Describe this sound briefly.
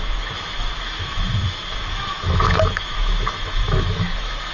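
Rumbling handling noise from a firefighter's body-worn camera as he moves about, with several sharp knocks scattered through and a faint steady high tone for most of the time.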